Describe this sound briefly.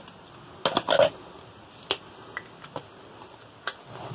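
Paper and craft materials being handled: a string of sharp taps and clicks.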